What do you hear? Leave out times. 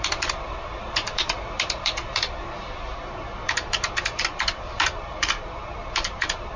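Typing on a computer keyboard: irregular runs of quick keystrokes, broken by short pauses.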